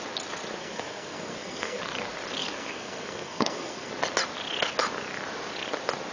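Persian cat purring softly and steadily, with a few light clicks about three and a half to five seconds in.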